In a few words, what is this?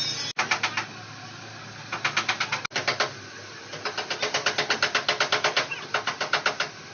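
hammer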